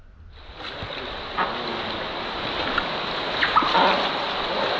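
Rushing river water: a steady rush that comes in suddenly about half a second in and grows a little louder, with a few sharper splashes.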